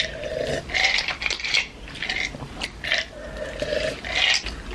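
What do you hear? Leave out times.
Close-up chewing and wet mouth sounds of people eating taquitos, a run of short, irregular smacks and clicks.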